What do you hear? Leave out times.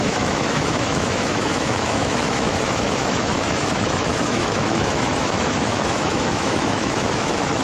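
Heavy rain pouring down steadily, an even hiss without breaks.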